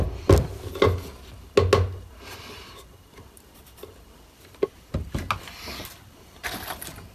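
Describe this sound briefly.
Knocks and taps of wooden boards and bar clamps being handled on a workbench.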